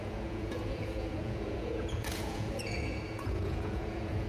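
Badminton rally on a wooden indoor court: a racket hits the shuttlecock with one sharp smack a little over two seconds in, with a few lighter hits and short squeaks of court shoes on the floor around it.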